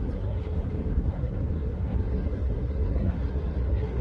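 Volvo B7RLE city bus with its 7-litre six-cylinder diesel, heard from inside the cabin while driving: a steady low engine and drivetrain drone. A faint whine climbs a little in pitch near the end.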